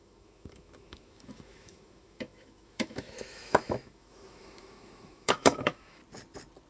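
Hand tools, needle-nose pliers and a soldering iron, being handled and set down on the bench: scattered light clicks, with a cluster of sharper clacks about two and a half seconds in and another about five and a half seconds in.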